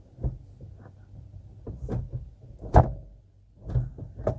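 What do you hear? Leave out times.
Plastic radiator fan shroud being shifted and pushed into place by hand: a series of irregular knocks, clicks and scrapes.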